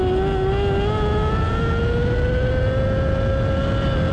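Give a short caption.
Micro sprint car's motorcycle engine heard on board at racing speed.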